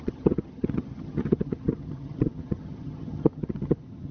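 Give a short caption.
Irregular crackling and dull clicks from a cat's fur rubbing and brushing directly against the phone's microphone during close petting.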